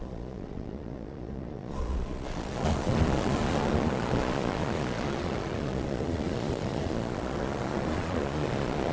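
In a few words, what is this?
ocean waves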